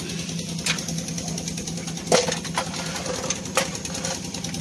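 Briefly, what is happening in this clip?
A steady machine hum with a fast, even pulse runs throughout, with a few sharp metallic clinks of hand tools against the truck's radiator mounting.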